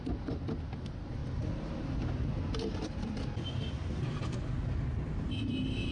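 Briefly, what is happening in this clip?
A cleaver chopping roast meat.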